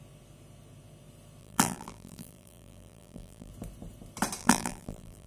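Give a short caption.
Fingers patting and pressing a ball of yeast dough flat on a wooden board.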